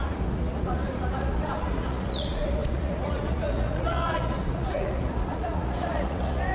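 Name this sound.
voices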